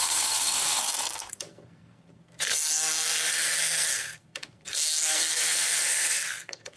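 Milwaukee cordless ratchet running in short bursts to back out bolts with a 5/16 socket: a run that stops about half a second in, then three more runs of a second and a half to two seconds each.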